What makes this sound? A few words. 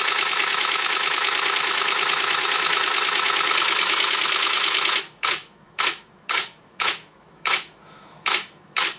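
camera shutter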